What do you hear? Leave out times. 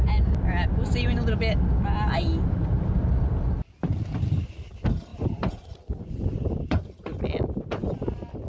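Steady low drone of road and engine noise inside a moving car's cabin.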